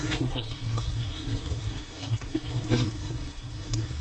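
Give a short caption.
Barn owl moving in a nest box: scattered scratches, taps and rustles of talons and feathers against the wood shavings and box walls as she swats with a wing and shifts over her eggs, over a steady low hum.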